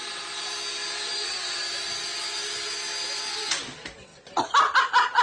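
Small toy quadcopter drone hovering, its motors giving a steady buzzing whine that drops away just before three and a half seconds in. About five loud, short, pitched cries follow in quick succession near the end.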